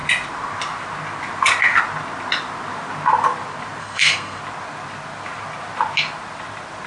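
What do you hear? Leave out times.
Small black plastic parts of a toy RC car's chassis and receiver box handled and worked apart by hand: scattered, irregular light clicks and taps, about a dozen of them.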